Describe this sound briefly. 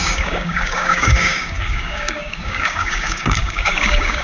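Kayak paddle dipping and pulling through water as a sit-on-top kayak moves along, with a few sharp knocks.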